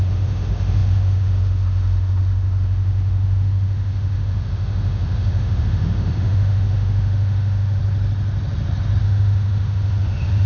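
Classic muscle-car engines rumbling at low speed as cars roll past one after another, first a Pontiac Firebird, then a late-1960s Chevelle. A steady low drone that swells a little near the end.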